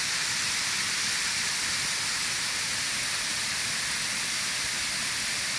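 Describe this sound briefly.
Waterfall: water pouring and splashing down tiered limestone cascades, a steady, even hiss of falling water that doesn't change.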